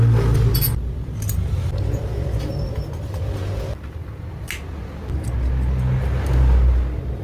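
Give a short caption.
Light metallic clicks and clinks as a screwdriver and small carburetor parts are handled during reassembly of a Yamaha Mio Sporty scooter carburetor.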